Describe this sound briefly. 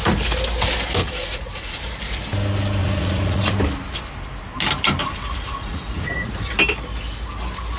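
Espresso being prepared by hand: sharp clinks and taps of metal tools, cups and portafilter against the counter and equipment, scattered through.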